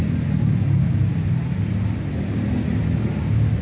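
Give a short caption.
Indistinct voices outdoors over a steady low rumble.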